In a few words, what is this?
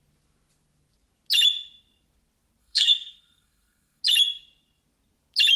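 budgerigar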